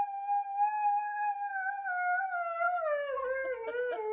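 Husky howling: one long howl held at a steady pitch, then sliding lower over its last two seconds and wavering as it breaks up near the end.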